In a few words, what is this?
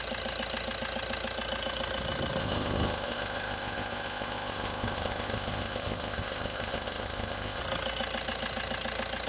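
diesel engine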